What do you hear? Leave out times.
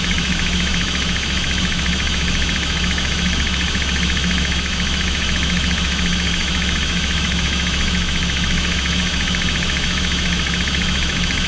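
Steady drone of an aircraft's engines in flight, heard inside the cockpit: a deep hum with a steady whine above it, unchanging in pitch and level.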